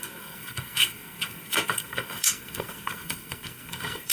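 Scattered light clicks and taps of an AR-15 upper receiver being fitted onto its lower receiver, with one sharper click near the end.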